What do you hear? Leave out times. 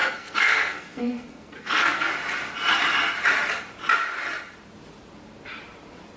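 An artificial Christmas tree being put together: its metal trunk and wire branches clink and scrape against the stand, with rustling of the plastic needles, in a few irregular bursts.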